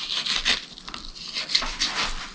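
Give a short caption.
Fillet knife sliding between the skin and meat of a walleye fillet, the blade scraping along the skin against a wooden cutting board: faint, scratchy strokes with a few small clicks.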